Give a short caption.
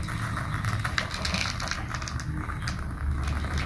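Coarse rock salt poured from a glass jar into a plastic tub, the grains pattering down as a stream of fine, faint ticks.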